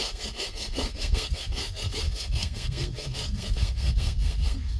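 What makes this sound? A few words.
scraping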